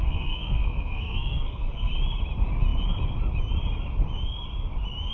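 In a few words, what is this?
osprey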